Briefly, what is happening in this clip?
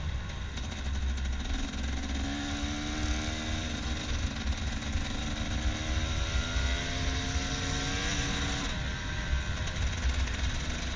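KTM dirt bike engine riding along under throttle, its pitch climbing in repeated runs with short breaks between them as the rider shifts up and rolls off, over a heavy low rumble of wind on the microphone.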